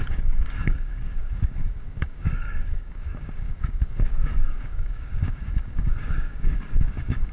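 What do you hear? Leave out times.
Fat-tire mountain bike (Framed Alaskan) riding over dirt singletrack.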